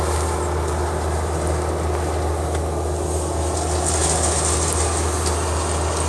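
Farm machinery engine running with a steady low drone that does not change, from the grape-harvesting machines working the vineyard rows.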